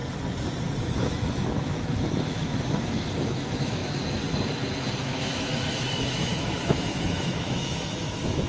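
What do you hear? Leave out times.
Four-engine C-17 Globemaster III jet passing overhead, a steady turbofan rush with a high whine slowly falling in pitch.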